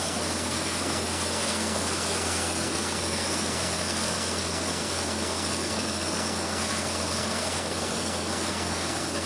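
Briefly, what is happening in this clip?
A boat's engine running steadily under way: a constant low drone with an even hiss over it, unchanging throughout.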